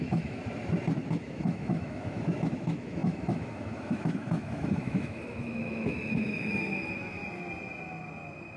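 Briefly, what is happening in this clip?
PKP Intercity Stadler FLIRT electric multiple unit passing close along the platform.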